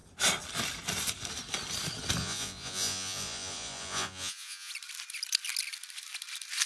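Nylon pump bag rustling and crinkling as it is squeezed and rolled down to push air through a one-way valve into an inflatable portaledge. There are many small crackles and scrapes, and the sound turns fainter and thinner about halfway through.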